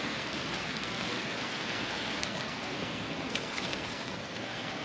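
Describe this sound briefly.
Heavy rain falling steadily on pavement and street.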